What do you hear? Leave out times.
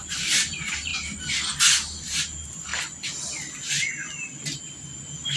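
Small birds chirping in short, repeated calls, with scattered brief scuffling noises among the cats and kittens.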